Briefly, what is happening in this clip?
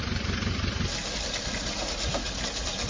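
Tractor engine running across a few short clips. Through most of it a small red tractor runs half-submerged in a river, with water splashing around its wheels.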